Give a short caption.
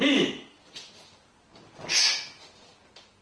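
A karateka's short vocal bursts while performing kicks and strikes.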